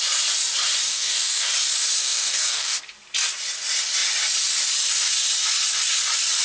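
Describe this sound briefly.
Aerosol can of foaming coil cleaner hissing as it is sprayed onto an air conditioner's evaporator A-coil, in long sprays broken by a few brief pauses.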